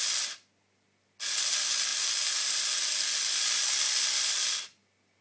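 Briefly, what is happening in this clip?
Picooz micro helicopter motor driving a small plastic gear train on a scale-model coach chassis, running with a high, steady mechanical buzz.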